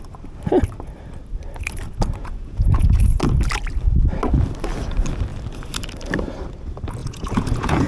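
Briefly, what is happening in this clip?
Water sloshing and lapping around a small fishing kayak.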